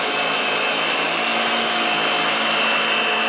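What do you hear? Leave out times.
Dyson Small Ball Multifloor upright vacuum cleaner running in regular (not max) mode while vacuuming carpet: a steady motor whine over loud airflow hiss.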